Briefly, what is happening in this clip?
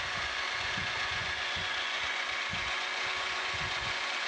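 Milling machine running an end mill across the side of a pillow block bearing housing, fed steadily along in a light cut: a steady hum of the spindle and drive with the hiss of metal being cut and chips flying.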